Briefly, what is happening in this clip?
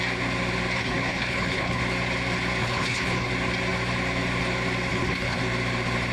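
Diesel engine of a C3 concrete mixer pump running steadily.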